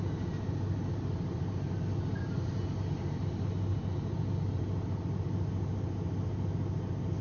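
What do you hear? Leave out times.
MAN NG313 articulated bus's D2866 six-cylinder turbo diesel running at idle, a steady low rumble.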